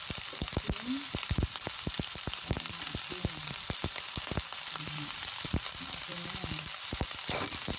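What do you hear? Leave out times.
Fried rice with diced bacon and onion sizzling in a nonstick frying pan as it is stirred, a steady hiss broken by frequent sharp clicks and scrapes of the utensil against the pan.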